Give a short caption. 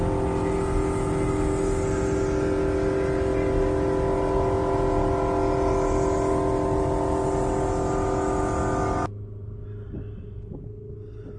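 Turbocharged Edge Performance Rotax 912 STi flat-four and propeller droning steadily at cruise power, about 5100 rpm, heard loud from inside the cockpit.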